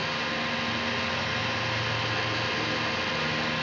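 Steady electrical hum over an even hiss, unchanging throughout, with no knocks or clicks.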